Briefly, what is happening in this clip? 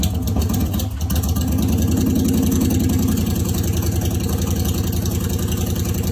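Honda Shadow Spirit 750's V-twin engine started cold after sitting in the cold: a click.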